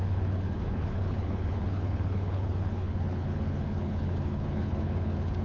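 Steady drone of a Zenith STOL CH 701's 100-hp Rotax 912ULS four-cylinder engine and propeller in level flight, an even low hum that does not change.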